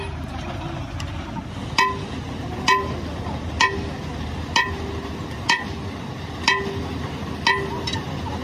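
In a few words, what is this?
sledgehammer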